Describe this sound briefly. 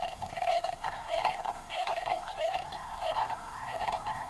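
Flock of lesser sandhill cranes calling.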